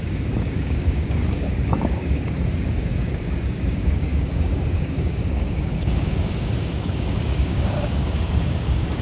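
Wind buffeting the microphone over a steady rushing hiss, with no engine or voice standing out. About two-thirds of the way through, the hiss turns brighter.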